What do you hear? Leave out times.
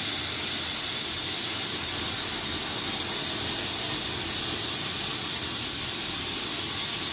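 Cybertronic CNC plasma cutter's torch cutting through sheet metal: a steady, loud hiss of the plasma arc and cutting gas, strongest in the high range and without breaks.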